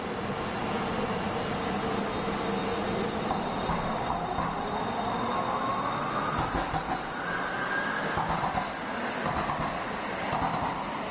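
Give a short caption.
TriMet MAX light rail train in an underground station.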